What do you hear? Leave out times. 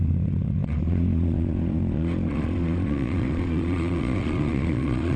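Racing quad's single-cylinder four-stroke engine under hard throttle, its pitch climbing and dropping as the throttle opens and closes around the track, with clatter from the machine over the rough dirt.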